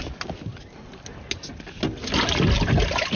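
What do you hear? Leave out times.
A freshly caught largemouth bass splashing in a bass boat's livewell, with clicks and hollow knocks from the livewell hatch being handled.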